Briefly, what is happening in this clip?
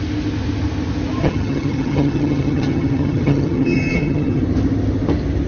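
SM42 diesel shunting locomotive moving slowly past at low speed during shunting, its engine running with a steady hum over a low rumble.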